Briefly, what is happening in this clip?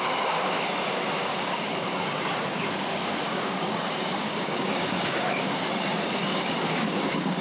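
Intermodal container freight train passing at speed: a steady rumble and clatter of wagon wheels on the rails.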